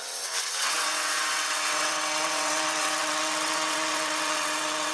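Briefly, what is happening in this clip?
Small gasoline engine of a Woodland Mills portable bandsaw sawmill running while the band blade cuts a log.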